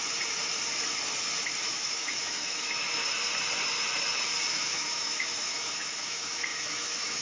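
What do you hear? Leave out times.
Large vertical band sawmill running and ripping a thick wooden slab as it is pushed through the blade, a loud steady hissing whine.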